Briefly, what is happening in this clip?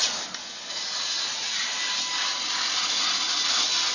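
Laser cutting machine flying-cutting 2 mm steel sheet at 10 m/min.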